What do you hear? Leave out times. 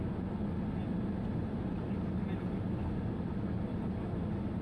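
Steady low rumble of a car idling while parked, heard from inside the cabin.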